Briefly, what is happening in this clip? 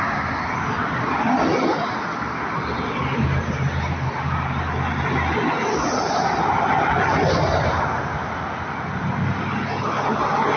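Road traffic: about four cars passing one after another, each swelling and fading, with a low engine hum under the passes.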